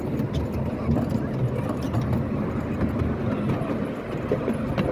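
Miniature railway train running along the track, heard from on board: a steady low running noise with occasional sharp clicks from the wheels over the rails.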